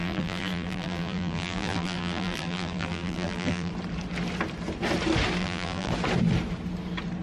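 Polystyrene packing peanuts rustling and crunching as a computer is lifted out of a cardboard box full of them, with the cardboard scraping and loose peanuts pattering onto the floor. The rustling grows louder about four and a half seconds in.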